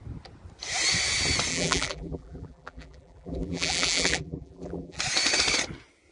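Drill driver driving screws through a plastic junction box into wall plugs in brickwork: the motor whirs in three short runs of about a second each, with brief pauses between.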